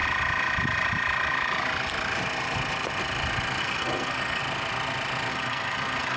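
Electric roof-lift motor of a Jayco pop-up camper running with a steady whine, which dies away about one and a half seconds in and starts again at the very end. A few low knocks near the start and two sharp clicks in the middle come from handling inside the compartment.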